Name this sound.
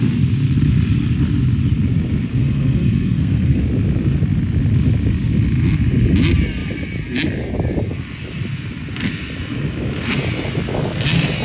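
motorcycle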